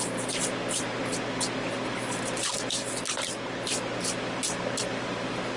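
A deck of tarot cards being shuffled and handled by hand: scattered, irregular soft clicks and flicks of card stock, a little stronger about halfway through.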